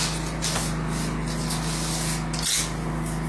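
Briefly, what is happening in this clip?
Rustling of lace and cloth being handled, with a few light knocks.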